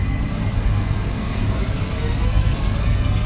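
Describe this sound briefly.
EP20 electric locomotive approaching at slow speed with its train.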